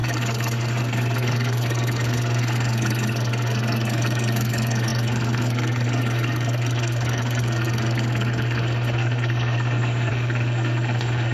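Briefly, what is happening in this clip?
Metal lathe running under power with a strong steady hum, turning a chainsaw cylinder on a mandrel while cutting down its base extension.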